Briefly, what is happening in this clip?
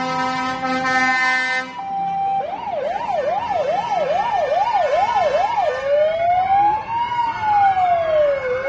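Several fire engine sirens sounding together: a two-tone hi-lo siren alternating steadily, overlaid with rapid warbling yelps and slower rising-and-falling wails.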